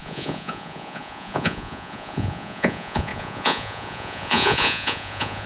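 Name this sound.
draining coolant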